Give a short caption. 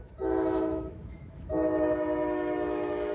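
A freight train rumbling past.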